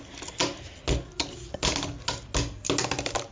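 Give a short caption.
Tech Deck fingerboard clacking against a hard surface as it is flipped and landed.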